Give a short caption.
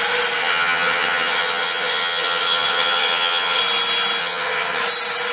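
Router spindle on a Mostly Printed CNC running steadily while a 1/8-inch bit slots 12 mm deep through MDF at full feed, the bit's cutting noise steady under the motor's whine. Short high tones come and go and shift in pitch as the stepper motors drive the axes around the cut.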